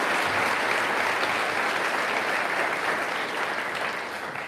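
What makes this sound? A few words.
applause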